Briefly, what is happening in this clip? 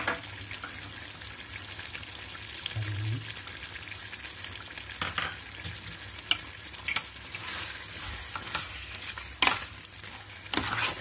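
A metal ladle stirs and scrapes chicken curry in a large metal pot, over a steady sizzle of the gravy cooking.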